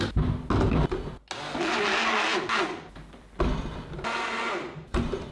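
Personal bullet-style blender running in two short bursts of about a second and a half each, blending milk and cocoa powder. Before the first burst come a few plastic clicks as the cup is fitted to the base.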